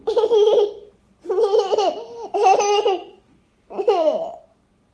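A young child laughing in four bursts, the last one sliding down in pitch.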